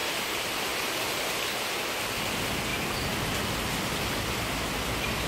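Steady, even background hiss outdoors, with a faint low rumble coming in about halfway through.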